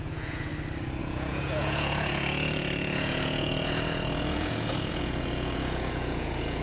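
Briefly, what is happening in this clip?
Motorcycle engine running steadily while riding over a rough, rocky dirt track.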